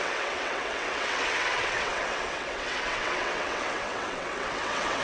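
Freight train of tank wagons behind a BR232 diesel locomotive rolling along a far track: a steady, even rumble and hiss of wheels on rail with no distinct clicks or horn.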